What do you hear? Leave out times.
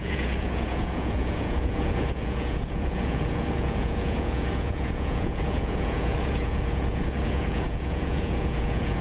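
NZR Da class diesel-electric locomotive's EMD 567 two-stroke diesel engine running steadily under power.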